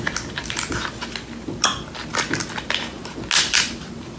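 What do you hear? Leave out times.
Close-up eating sounds: chewing and crunching food, with irregular clicks and crackles.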